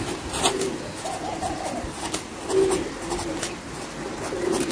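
Pen writing on paper, heard as faint scratches and ticks from short strokes. Behind it, a soft low-pitched call repeats several times, each call about half a second long.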